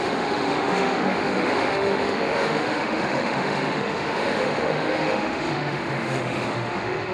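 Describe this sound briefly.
Street stock race cars' engines running at race speed on a short oval, several engines overlapping and rising and falling in pitch as the cars pass.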